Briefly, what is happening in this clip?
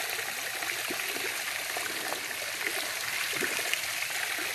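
Light rain falling.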